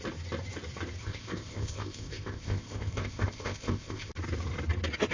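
Salvaged copper sheet being scrubbed by hand with quick back-and-forth strokes, a faint steady scratching, cleaning the tarnish off to bare copper ahead of brazing or TIG welding.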